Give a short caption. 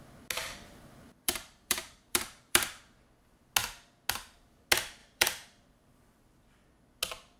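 Mechanical keyboard, an Ajazz AK33 fitted with Zealio tactile switches.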